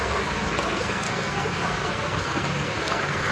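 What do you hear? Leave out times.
Shallow, clear creek flowing over and around rocks: a steady, even rush of running water.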